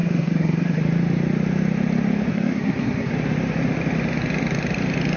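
Diesel engine of a Kobelco hydraulic excavator running steadily, a low pulsing hum that weakens about two and a half seconds in. The sound drops out completely for a moment near the end.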